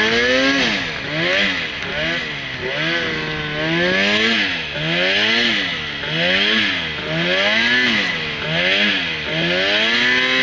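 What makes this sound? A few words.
snowmobile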